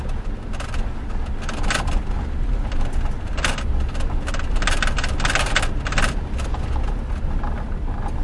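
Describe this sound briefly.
Inside a moving truck's cab: a steady low rumble of engine and road noise.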